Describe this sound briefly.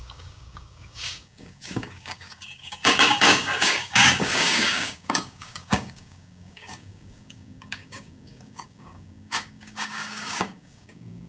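Kitchen handling sounds.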